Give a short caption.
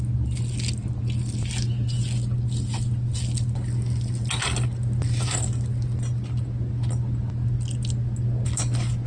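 Chopsticks clicking now and then against a stainless steel bowl as hijiki seaweed is tossed.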